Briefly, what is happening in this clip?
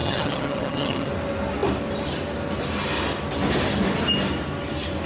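Caterpillar 395F crawler excavator running steadily while working tram rails.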